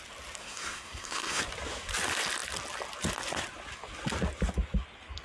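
Footsteps crunching and rustling through dry fallen leaves and twigs on a forest floor. The steps are irregular, with sharp crackles and a few low thuds, and mostly in the second half.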